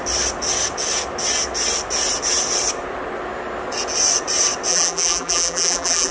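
Electric nail drill with a fine bit grinding away the gel around a rhinestone set on a fingernail, in short strokes about three a second over a faint steady motor hum. The strokes stop for about a second midway, then resume.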